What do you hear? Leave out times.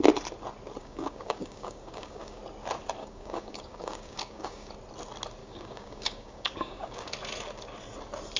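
People chewing and crunching food, with many small mouth smacks and clicks.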